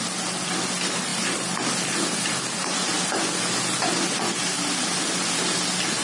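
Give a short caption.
Ground spice paste with lemongrass, bay and lime leaves and galangal sizzling steadily in oil in a wok, stirred with a metal spatula that clicks and scrapes against the pan a few times. This is the paste being sautéed until fragrant.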